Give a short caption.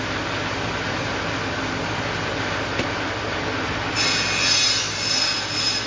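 Steady low mechanical hum.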